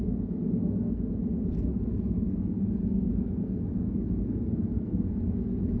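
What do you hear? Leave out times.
Steady low rumble of a moving car heard from inside the cabin: road and engine noise while driving.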